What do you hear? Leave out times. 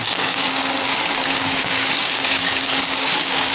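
Egg-dipped chicken pieces frying in hot oil, a steady sizzle.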